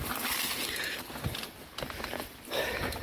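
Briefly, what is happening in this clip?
Mountain bike rolling over a loose gravel and stone track: tyres crunching, with irregular clicks and rattles.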